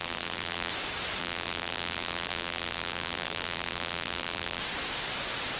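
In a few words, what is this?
static noise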